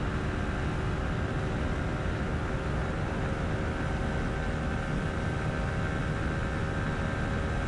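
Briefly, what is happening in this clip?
TVS Apache RTR 160 4V's single-cylinder engine held at high revs in top gear, flat out near its top speed of about 115–123 km/h: a steady drone over heavy wind and road rush.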